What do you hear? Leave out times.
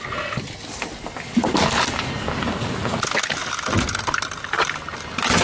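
A car tyre rolling over and crushing small objects one after another, among them a toy airliner and a round hairbrush.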